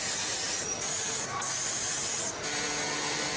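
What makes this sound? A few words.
pneumatic tool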